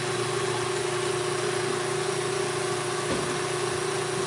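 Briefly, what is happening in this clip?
KitchenAid stand mixer running with its whisk beating egg whites for Italian meringue while the sugar syrup heats.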